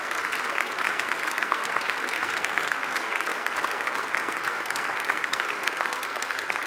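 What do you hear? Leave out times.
Crowd applause.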